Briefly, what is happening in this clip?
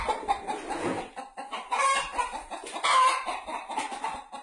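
Domestic hen cackling.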